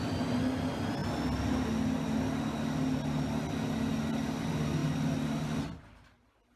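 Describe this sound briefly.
Old Yamaha electric trolling motor running at maximum thrust submerged in a bathtub, its propeller churning the water.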